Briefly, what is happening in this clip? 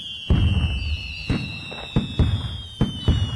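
Fireworks going off.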